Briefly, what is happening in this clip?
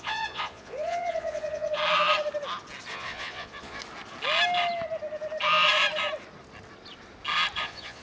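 A flock of Kars geese calling.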